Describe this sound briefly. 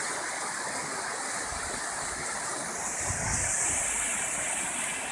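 Shallow river rushing steadily over rocks in a stretch of rapids, a continuous even wash of water noise.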